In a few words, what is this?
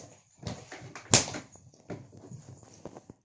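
knocks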